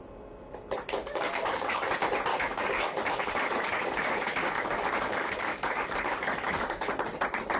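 Audience applauding: many hands clapping fast and densely, starting about a second in and breaking off suddenly near the end.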